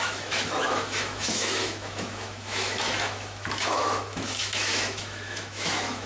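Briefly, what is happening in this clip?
A person breathing hard.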